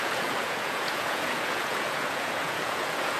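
Shallow creek flowing over rocks, a steady rushing of water.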